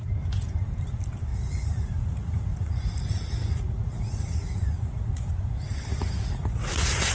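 A low steady rumble outdoors in the woods. About six and a half seconds in, footsteps crunching through dry fallen leaves start and get louder.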